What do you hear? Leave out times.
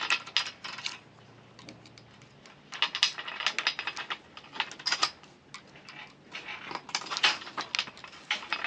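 A small pick prying and unwinding the outer strands of a wire rigging cable's end to fit a Sta-Lok terminal. The loose metal strands click and scrape in short bursts of rapid clicking, with pauses between.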